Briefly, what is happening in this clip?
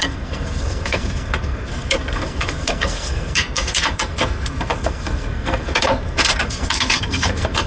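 Metal hand tools clinking, tapping and scraping against the parts of a Detroit Diesel 8V92 engine as it is worked on, in irregular sharp clicks and knocks, with a steady low hum underneath.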